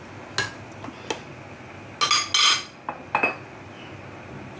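Metal spoon knocking and scraping against the side of a pot of chicken curry while stirring: a few separate clinks, the loudest cluster about two seconds in.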